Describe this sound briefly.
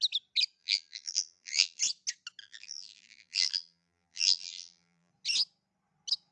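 Long-tailed shrike (cendet) singing: a fast, chattering string of sharp, clicky notes and harsh calls.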